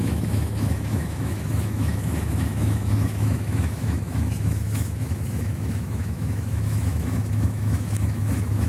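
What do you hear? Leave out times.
Motor boat engine running steadily under way, a low drone, with water rushing past the hull.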